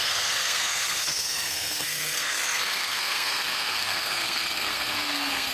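Power cutting tool running steadily with a grinding hiss and a high whine, used on the sheet-steel front fender of a Volkswagen Super Beetle around the rusted headlight ring. It starts suddenly, and a lower tone slowly falls in pitch in the middle.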